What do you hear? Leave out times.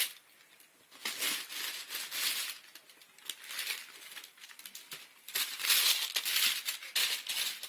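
Paper wrapping inside a shoebox being crinkled and rustled by hand in repeated bursts as a sneaker is pulled out.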